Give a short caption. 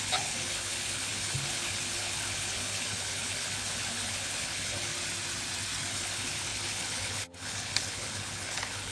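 Naem (Thai fermented pork) and pork skin sizzling in a hot wok while a metal spatula scrapes and taps against the pan as it is stir-fried.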